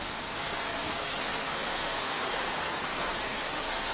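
Steady, even hiss with no distinct events from an R46 subway train standing stopped at the platform.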